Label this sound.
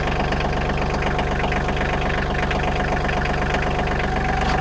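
tractor engine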